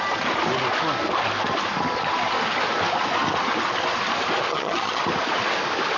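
Floodwater splashing and sloshing as a pair of bullocks wade through it, pulling a loaded wooden cart. The sloshing keeps up with many small splashes.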